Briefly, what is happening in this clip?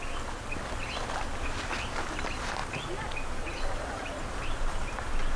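Outdoor rural ambience: scattered short bird chirps over a steady low rumble.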